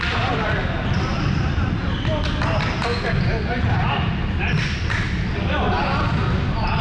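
Balls bouncing on a hardwood gym floor: several sharp thuds a second or so apart, ringing on in a large hall, over indistinct voices.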